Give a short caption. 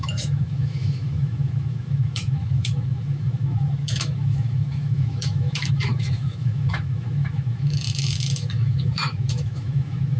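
Scattered light clicks and taps from craft materials being handled at a table, over a steady low hum.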